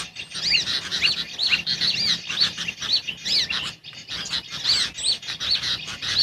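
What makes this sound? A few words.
bird call recording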